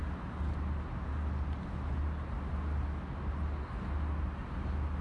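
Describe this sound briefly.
Steady road traffic noise: cars running along a wide city avenue, with a continuous low rumble.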